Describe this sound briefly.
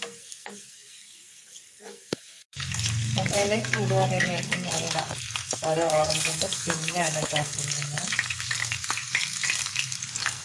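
Fritters deep-frying in a nonstick pan, the oil sizzling, with sharp clicks and scrapes of a slotted spatula against the pan.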